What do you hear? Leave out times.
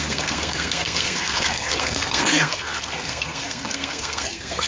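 Small stone garden fountain's jet trickling and splashing steadily into its basin. A few sharp clicks or knocks cut through it.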